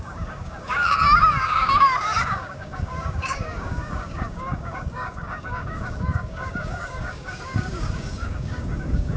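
A flock of geese honking, with a loud burst of many overlapping calls from about a half to two and a half seconds in, then scattered calls.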